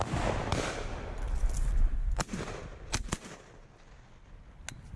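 A string of about six shotgun shots from at least two hunters, the three loudest close together a little past two seconds in. Wind rumbles on the microphone during the first couple of seconds.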